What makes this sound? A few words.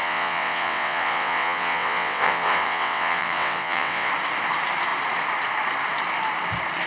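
applause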